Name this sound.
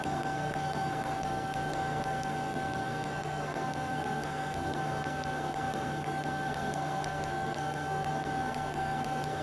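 TIG welder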